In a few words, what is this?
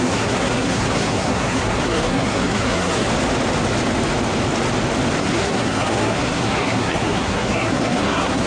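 river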